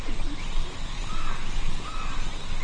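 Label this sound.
crow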